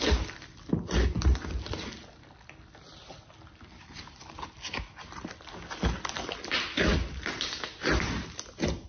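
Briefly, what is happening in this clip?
Glossy slime with clay and glitter mixed in being squished, folded and stretched by hand, giving a run of irregular wet clicks, pops and crackles.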